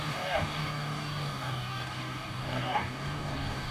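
Jet ski engine running steadily at low throttle, a constant low hum with the wash of water around the hull.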